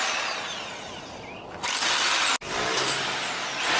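Passing road traffic: a vehicle's engine and tyre noise, with a falling whine over the first second or so. The sound breaks off for an instant about two and a half seconds in.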